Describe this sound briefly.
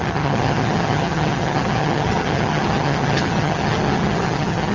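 Steady engine rumble with a constant whine, from fire apparatus running nearby.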